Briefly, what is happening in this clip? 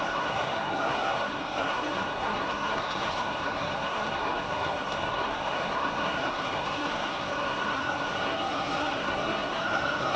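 A NovaBus RTS-06 transit bus's Detroit Diesel Series 50 four-cylinder diesel engine running steadily, heard from inside the bus, with a steady high whine over the engine noise.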